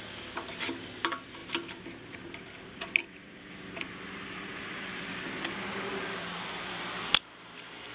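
A motor running with a steady hum, with scattered light clicks and clinks and one sharp click about seven seconds in.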